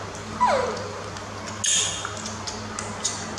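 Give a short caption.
Baby macaque giving three short cries that slide down in pitch.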